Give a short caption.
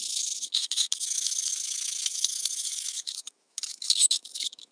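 Rubbing rust off an old sheet-metal money-box lid by hand with rapid back-and-forth strokes.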